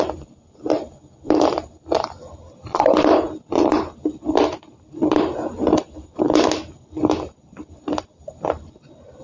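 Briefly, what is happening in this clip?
A person biting and chewing hard, crunchy white clay, close to the microphone.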